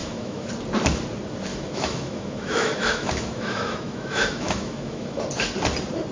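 A man doing push-ups on a hard floor: short, sharp sounds about once half a second in time with the reps, from quick breaths and light knocks of his body and hands on the floor.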